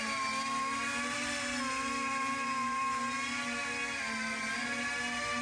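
Electric motors and propellers of a small three-rotor tiltwing drone hovering: a steady whine whose pitch wavers slowly up and down as the throttle is adjusted.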